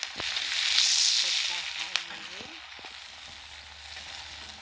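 Peanuts, shallots, garlic and chilies frying in a wok, sizzling loudest in the first second or so and then more steadily. A spatula clicks against the pan twice, with a steady low hum underneath.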